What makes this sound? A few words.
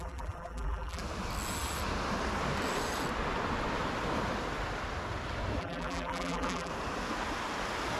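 ocean waves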